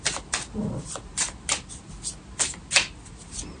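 A tarot deck being shuffled by hand: a quiet, irregular run of soft card flicks, about three a second.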